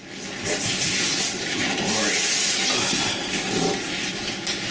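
Packing tape being cut and torn open on a large cardboard shipping box, with cardboard flaps rustling and scraping. There is a longer tearing hiss about two seconds in.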